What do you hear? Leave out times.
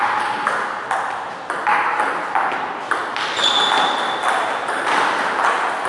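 Table tennis rallies.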